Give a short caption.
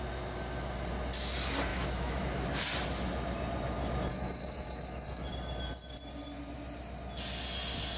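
NJ Transit locomotive-hauled passenger train arriving.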